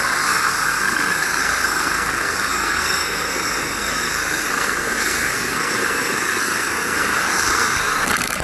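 Eurocopter EC135 helicopter running on the ground with its rotors turning: a steady turbine and rotor noise with a strong whine in the mid range. Near the end it gives way abruptly to louder, choppier noise.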